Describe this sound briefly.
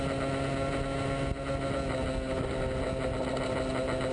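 RC model airplane's motor and propeller running steadily, heard from on board with air rushing past.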